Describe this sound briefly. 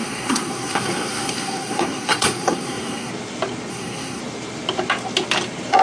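BSR Quanta 450SX record changer running its change cycle: scattered light mechanical clicks and knocks as a 45 drops from the spindle onto the platter.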